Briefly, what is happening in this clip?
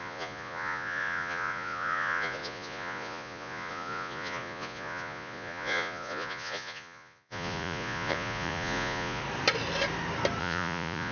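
Chicken bread balls deep-frying in hot oil in a steel pan, the oil sizzling steadily, with sharp clicks of a perforated steel slotted spoon against the pan as the balls are lifted out.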